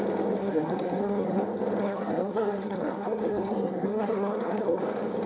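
Bench drill press running steadily with an even motor hum while its bit bores a hole into a small plywood piece.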